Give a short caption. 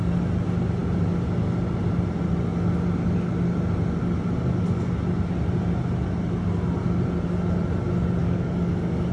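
City street ambience: a steady hum of traffic with an engine-like drone underneath.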